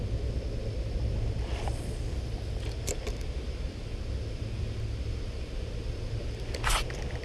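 Steady low outdoor rumble, with a few faint clicks and one sharp click about six and a half seconds in.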